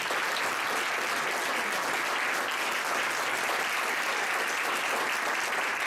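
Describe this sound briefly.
Audience applauding, a steady, dense clapping that keeps up without a break.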